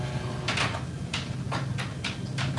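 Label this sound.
model train cars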